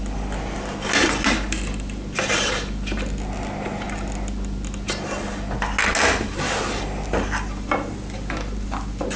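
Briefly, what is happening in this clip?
Irregular knocks and clatter of thin wooden rods and metal hand tools handled on a workbench, mixed with short scraping strokes of a small hand tool along a rod's edge as the corners are eased.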